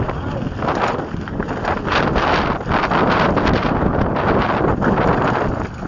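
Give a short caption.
Wind buffeting the microphone of a camera on a moving mountain bike, over tyres crunching on loose rock and gravel and the bike rattling and knocking over bumps.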